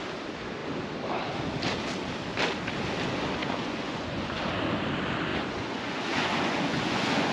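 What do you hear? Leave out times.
Waves breaking and washing on a shingle beach, rising and falling, with wind buffeting the microphone.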